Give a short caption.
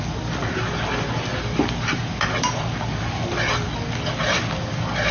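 A metal spoon stirring a simmering, roux-thickened lemon sauce in a nonstick skillet.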